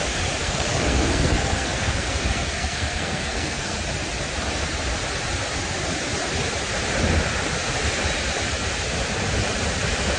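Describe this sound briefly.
Ocean surf breaking on a beach, a steady wash of noise.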